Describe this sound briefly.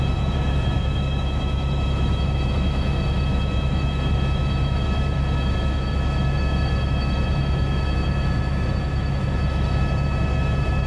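Helicopter in flight heard from inside the cabin: steady, loud rotor and engine noise, a low drone with a thin high whine on top.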